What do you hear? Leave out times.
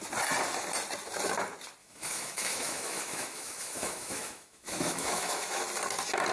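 Paper and cardboard sheets rustling and crinkling as they are lifted and sorted out of a wooden drawer, with scattered knocks and clatter of small objects and wood against wood.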